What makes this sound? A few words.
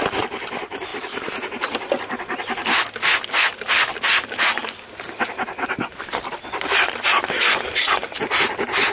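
dog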